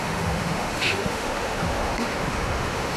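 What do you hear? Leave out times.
Steady rushing outdoor background noise, with about four faint, brief high-pitched ticks and chirps spread through it.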